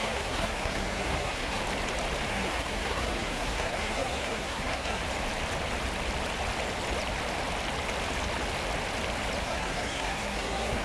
Wuhleteich, Berlin - river Wuhle flow
river Wuhle water flow, near pond (Wuhleteich)
(SD702, SL502 ORTF)